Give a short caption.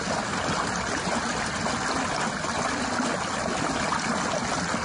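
A small, shallow stream running steadily, its water spilling over a low step into a shallow pool in an even, unbroken rush.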